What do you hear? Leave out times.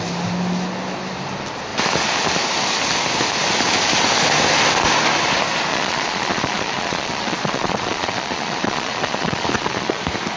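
Heavy rain pouring onto wet pavement, thick with sharp close raindrop hits.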